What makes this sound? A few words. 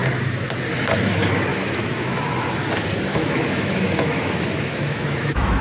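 traffic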